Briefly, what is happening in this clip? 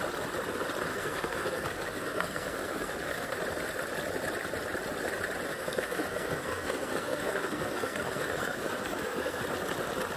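Water gushing from a wide pipe outlet and splashing into a pool: a steady rush of water.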